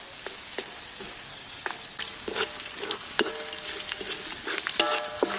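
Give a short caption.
Chillies and garlic sizzling in hot oil in a wok, stirred with a metal spatula that scrapes against the pan now and then.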